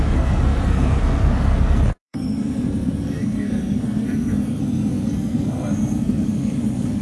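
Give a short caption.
Helicopter in flight heard from inside the cabin: a loud, steady engine and rotor drone.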